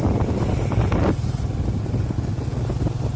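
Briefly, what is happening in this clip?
Motorcycle engine running steadily while riding over a rough dirt forest track, with scattered knocks and rattles from the bumps and a noisy rush of wind and road noise.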